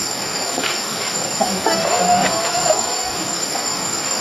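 Steady insect chorus of crickets or cicadas, a continuous high-pitched drone with a thin, even whine on top. A few faint ticks sound through it.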